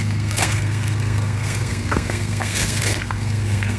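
Plastic masking sheet and painter's tape being handled and pulled away, giving scattered light crinkles and crackles over a steady low hum.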